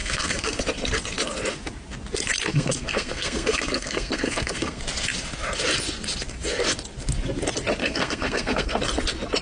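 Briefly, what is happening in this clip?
Close-up mukbang eating sounds: chewing and biting into chicken and skewered vegetables, a steady run of small clicks and smacks.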